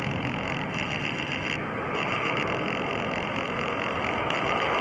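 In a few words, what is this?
jet airliner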